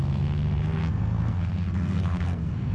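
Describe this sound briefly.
Motor engines running loudly and steadily, their pitch wavering up and down as they rev.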